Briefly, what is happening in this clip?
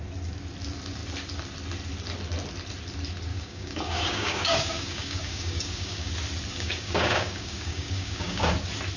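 Oil in a granite-coated nonstick wok crackles a few times.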